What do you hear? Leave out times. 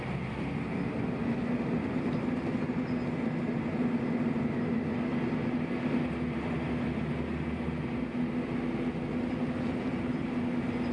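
Scania N230UB bus's nine-litre Scania DC09 five-cylinder diesel running.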